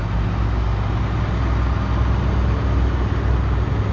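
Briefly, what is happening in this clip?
Ten-wheel dump truck diesel engines running.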